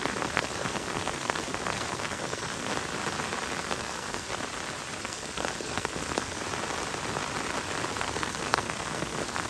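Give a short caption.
Gentle rain falling in a forest, a steady even hiss with a few louder drop ticks here and there.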